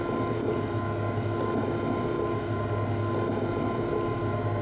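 Electric motor of a motorised mortar-and-pestle mixer (Basti Nirmana Yantra) running steadily at low speed, turning the pestle in a ceramic mortar of honey, rock salt and oil: a steady hum with a few faint ticks.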